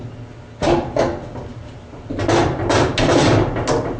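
Dryer drive motor being handled on the dryer's sheet-metal base while its wiring harness is unplugged: a run of sharp clunks and rattles, a couple about a second in and a cluster from about two and a half seconds on.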